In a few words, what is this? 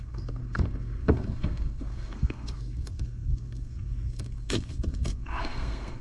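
kayak gear handling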